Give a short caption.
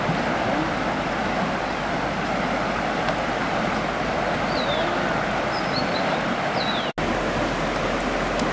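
Steady rushing water noise, with a few faint short high chirps now and then.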